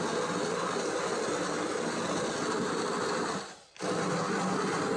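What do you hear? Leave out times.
Hand-held immersion blender running steadily.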